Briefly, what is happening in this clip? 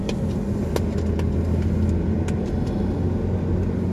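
Road noise inside a moving car at highway speed: a steady engine and tyre drone.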